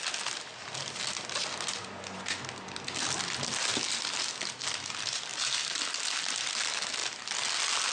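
Clear plastic packaging bags crinkling as they are handled, lifted and turned over: a continuous run of crackles, loudest near the end.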